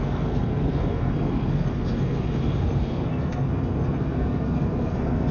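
Steady low rumble of a moving car's engine and tyres, heard from inside the cabin.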